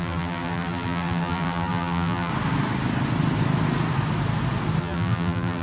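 A motor vehicle's engine running steadily, growing a little louder toward the middle and easing off near the end.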